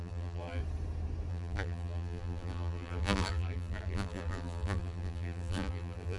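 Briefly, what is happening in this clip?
A steady low engine hum, like a vehicle idling, under faint voices.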